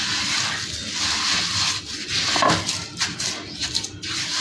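A hand rubbing and scraping butter creamed with coarse brown sugar against a glazed terracotta dish, a gritty scraping in uneven strokes; the sugar is still grainy and not yet dissolved into the butter. A short high-pitched sound cuts in about two and a half seconds in.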